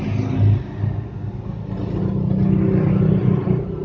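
An engine humming steadily, growing louder in the second half and easing off near the end.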